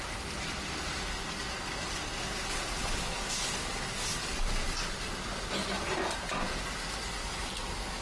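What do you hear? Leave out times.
Model train, a Piko class 189 electric locomotive pulling heavily loaded wagons, running along the track: a steady rolling hiss of wheels on rail with a faint high motor whine.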